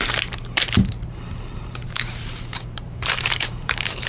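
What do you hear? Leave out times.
Foil wrappers of Topps Series 2 baseball jumbo packs crinkling in irregular spurts as they are handled and numbered with a felt-tip marker, with three light knocks on the table.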